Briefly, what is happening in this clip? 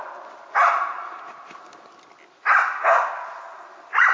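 Laika hunting dog barking: about a dozen sharp barks in groups of one to three, each fading out in a long echo.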